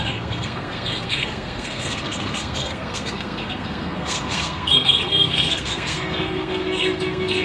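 Small cage birds chirping repeatedly over a steady background rumble, with a brief, clearer whistled call about four and a half seconds in.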